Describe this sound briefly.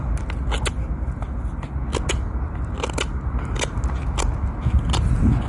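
Folding knife blade carving a wooden stick: many quick, irregular scraping cuts with small cracks as chips break off.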